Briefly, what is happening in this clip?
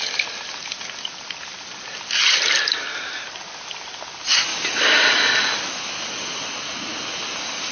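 Water poured from a soft plastic bottle into a cooking pot, with the bottle crinkling and clicking as it is handled.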